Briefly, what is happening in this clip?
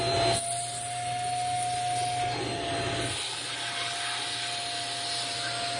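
Shark corded vacuum cleaner running with a steady motor whine, its crevice tool sucking along the carpet edge at the baseboard.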